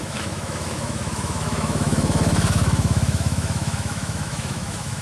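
A motor vehicle's engine passing by with a fast, even throb, growing louder to a peak about halfway through and then fading away.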